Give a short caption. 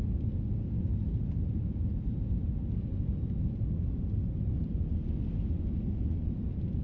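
Airliner cabin noise during the takeoff roll: a steady, deep rumble of jet engines at takeoff power and wheels on the runway, heard from a passenger seat.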